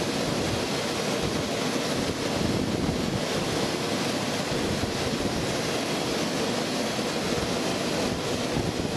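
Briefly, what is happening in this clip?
A-10 Thunderbolt II jets taxiing, their twin General Electric TF34 turbofan engines running with a steady rush and a thin high whine.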